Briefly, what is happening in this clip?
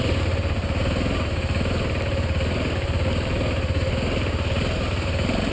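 BMW F650GS motorcycle engine running under way on a rough dirt track, heard from a helmet camera.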